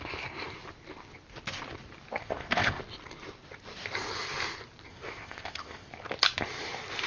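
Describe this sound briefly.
Close-miked eating: biting into and chewing a crispy chicken burger, with sharp crunches and mouth sounds coming irregularly throughout.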